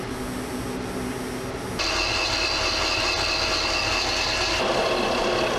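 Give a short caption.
Mini lathe running with a steady motor whine as it turns a stainless steel screw blank.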